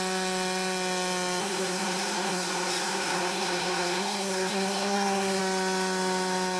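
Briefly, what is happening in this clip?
Stihl MS 441 two-stroke chainsaw on an Alaskan chainsaw mill, idling unevenly.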